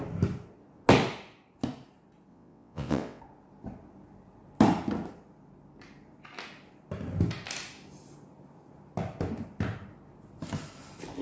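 Hard plastic parts of a Dyson DC58 handheld vacuum being handled and set down on a table: a string of irregular knocks and clatters, the sharpest right at the start, about half a second in and near the middle.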